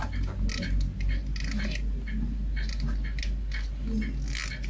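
Irregular light clicks and scrapes of a small Wehrle alarm clock and its hinged case being handled and turned over in the hands.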